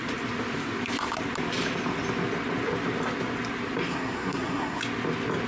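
A silicone whisk stirring beaten eggs and cream in a bowl: faint, irregular light taps and clicks against the bowl, with a cluster of them a little over a second in.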